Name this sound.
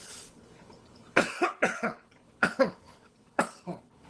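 cough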